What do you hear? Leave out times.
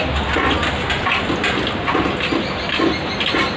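Eating sounds of rice and bitter gourd bhujiya eaten by hand: irregular wet chewing and lip-smacking clicks, with fingers working the rice against a steel plate.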